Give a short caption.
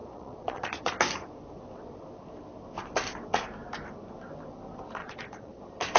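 Computer keyboard and mouse clicking in short clusters of clicks.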